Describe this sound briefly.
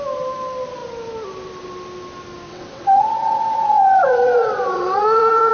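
Several gray wolves howling in chorus, overlapping long howls that glide up and down in pitch.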